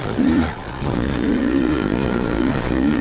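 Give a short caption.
Husqvarna dirt bike engine running under the rider, its pitch rising and falling over and over with the throttle as it is ridden along a rough trail.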